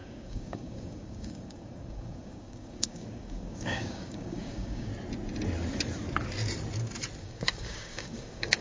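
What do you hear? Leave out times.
Sausages on metal skewers roasting over wood embers, with scattered crackles and pops.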